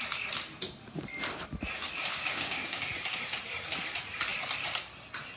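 Dense, irregular clicking and rustling from a handheld camera being swung about during play, with a dull thud about one and a half seconds in.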